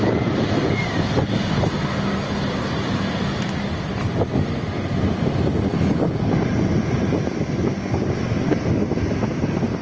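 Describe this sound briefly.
Jet engines of an Airbus A320neo airliner running steadily as it taxis onto the runway.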